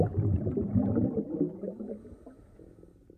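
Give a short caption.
A low, irregular gurgling rumble in two stretches.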